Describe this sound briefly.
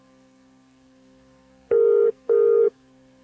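A faint steady hum.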